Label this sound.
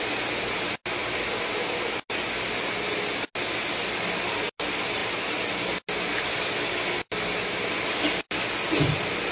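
room noise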